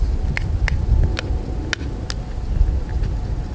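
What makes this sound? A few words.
spoon and pan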